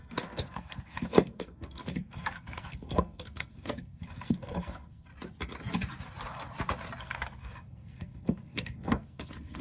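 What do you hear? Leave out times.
Plastic magazine loader clicking and scraping as 9mm cartridges are pressed one at a time into a Glock 43x magazine.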